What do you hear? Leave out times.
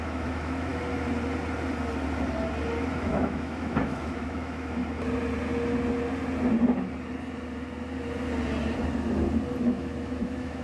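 JCB crawler excavator's diesel engine running steadily under load with a droning hydraulic whine that wavers as the arm and bucket work. The bucket digs at the rock face, with a few sharp knocks and scrapes of stone against the steel bucket scattered through.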